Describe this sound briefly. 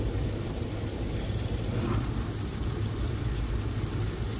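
Firewood burning in the firebox under a cast-iron gamasot cauldron: a steady hissing noise with occasional crackles.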